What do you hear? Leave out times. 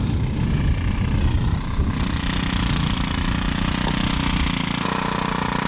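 Walk-behind rototiller's small gasoline engine running steadily as it tills the garden soil.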